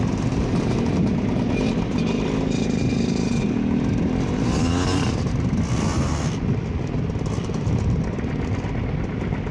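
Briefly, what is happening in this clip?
Vintage two-stroke motor scooters riding past one after another, their small engines buzzing.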